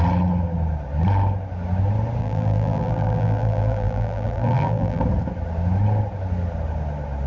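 2014 Chevrolet Corvette Stingray's 6.2-litre LT1 V8 idling through its quad exhaust, blipped four times in short revs that rise and fall back.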